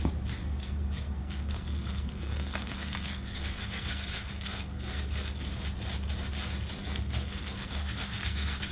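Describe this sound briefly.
Straight razor with a replaceable Feather blade scraping through lathered stubble, a continuous run of fine crackling, scratchy strokes.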